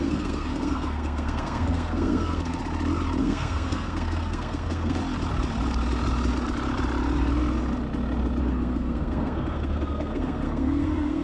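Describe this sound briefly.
Enduro dirt bike engine running at low to middling revs on a rough trail, the revs rising and falling as the throttle is worked in short blips.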